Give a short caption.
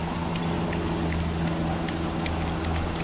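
An engine idling steadily with a low, even hum, and faint indistinct voices over it.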